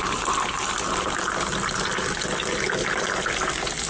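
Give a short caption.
Sparkling water poured from a plastic bottle into a glass of fruit and mint, splashing and fizzing.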